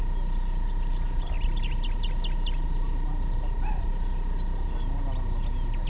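Outdoor ambience: a steady low rumble of wind on the microphone under a faint steady whine, with two short runs of quick, faint high chirps, one about two seconds in and one near the end.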